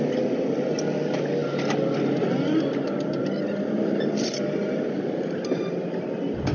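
A motor running steadily, with a few sharp clicks scattered through it and a louder low rumble coming in near the end.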